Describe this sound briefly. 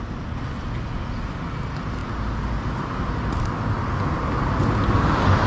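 Motorbike traffic passing along a wet street, over a steady background of street noise.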